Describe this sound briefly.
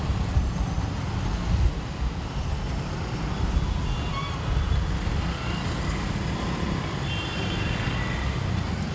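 Dense, slow city road traffic: a steady rumble of truck, bus, auto-rickshaw and motorcycle engines, with short horn toots now and then.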